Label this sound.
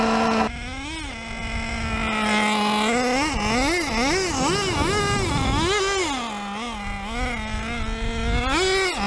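RC car engine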